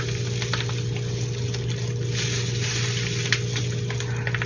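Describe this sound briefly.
A plastic bag crinkling and rustling as it is handled, with scattered small clicks, over a steady low hum and hiss.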